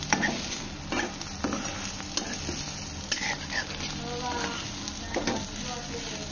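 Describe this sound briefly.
Egg omelette frying in a pan, sizzling steadily, while a metal spatula scrapes against the pan and turns it in a series of short strokes.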